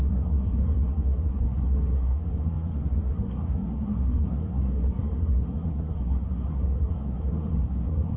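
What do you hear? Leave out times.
Steady low drone heard inside the cabin of a Bombardier CRJ-700 regional jet, its rear-mounted GE CF34 engines idling, with a steady hum running through it.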